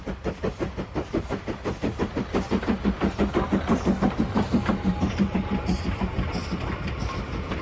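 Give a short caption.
LMS Ivatt Class 4MT 2-6-0 steam locomotive 43106 passing with a short goods train.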